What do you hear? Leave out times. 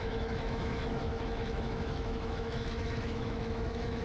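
Benelli TNT600i's inline-four engine and exhaust running at a steady cruise, the pitch holding nearly constant with only a slight rise and fall. Heavy wind noise on the microphone underneath.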